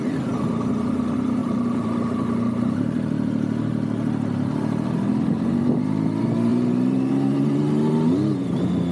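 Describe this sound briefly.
Triumph Tiger 1050 Sport's inline three-cylinder engine breathing through an SC-Project SC1-R titanium muffler, riding and accelerating hard. Its pitch climbs steeply, drops back and climbs again several times, as it revs up and shifts.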